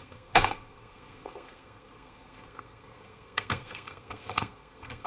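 Clicks and knocks of a laptop's plastic case and its optical drive being handled as the drive is worked loose from its bay. There is one sharp click about half a second in, then a quick run of smaller clicks near the end.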